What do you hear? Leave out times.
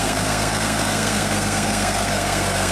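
Diesel engine of a light truck loaded with oil-palm fruit bunches, working slowly in low gear through deep mud.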